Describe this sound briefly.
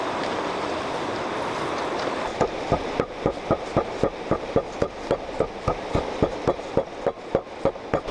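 A smooth stone pounding a watery tomato mixture in a steel bowl.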